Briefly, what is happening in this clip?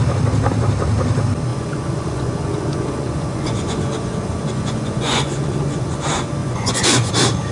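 Boxer dog in labor panting rapidly and steadily through contractions.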